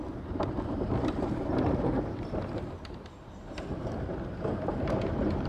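Large sheet-metal shed doors being pushed open, rumbling and rattling with scattered clicks and knocks as the panels move. Wind buffets the microphone underneath.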